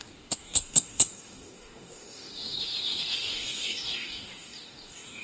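Hawfinch calls: four sharp ticks in quick succession about half a second in, then a rapid ticking chatter lasting about a second and a half, with faint twittering near the end.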